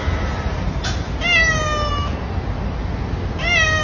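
Calico cat meowing: two drawn-out meows about two seconds apart, each sliding slightly down in pitch.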